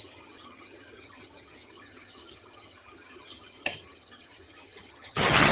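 Heavy rain falling, a steady hiss with a sharp click about four seconds in. About five seconds in the rain suddenly becomes much louder.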